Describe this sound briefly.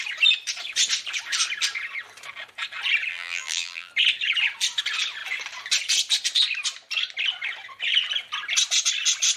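A flock of budgerigars chattering: a near-continuous stream of quick, high, warbling calls.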